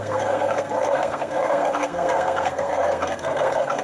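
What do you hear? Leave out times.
Hand-cranked gear drive spinning a motorcycle flywheel alternator: a steady rattling whir with fast gear clicks, the alternator charging a 12 V battery.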